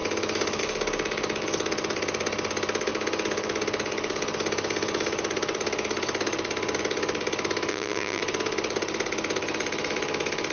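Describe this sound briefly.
Film projector running steadily: the even chatter of its film-advance mechanism and its motor, with a faint steady whine.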